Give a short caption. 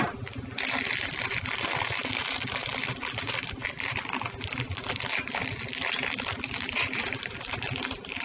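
A trading-card pack wrapper being torn open and crinkled by hand, with irregular sharp snaps and rustles.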